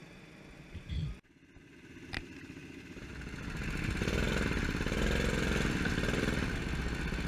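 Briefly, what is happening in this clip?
Go-kart engine running hard, heard from a camera mounted on the kart.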